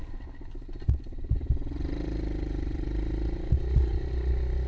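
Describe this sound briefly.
ATV engine running while the quad is ridden on a rough lane.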